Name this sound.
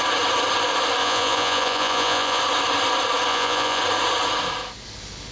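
steam locomotive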